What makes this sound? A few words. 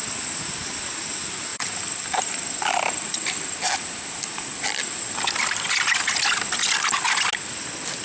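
pouring water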